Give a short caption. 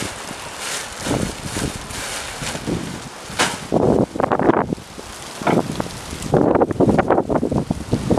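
Split firewood and wooden boards being sorted and pulled from a woodshed pile, the pieces knocking and clattering together irregularly, with wind buffeting the microphone.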